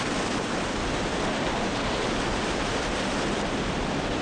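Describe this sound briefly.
Wind buffeting the microphone over the rush of waves and wake, with boat engines droning.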